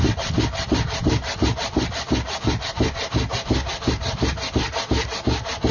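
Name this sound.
rasping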